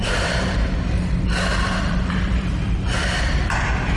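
A woman breathing hard and audibly from exertion, a few long breaths in and out over a steady low hum.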